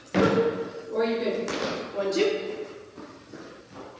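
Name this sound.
footsteps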